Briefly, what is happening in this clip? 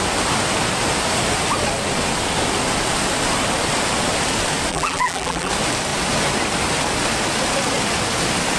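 Large two-tiered fountain with its water jets splashing into the basin: a steady, even rush of falling water.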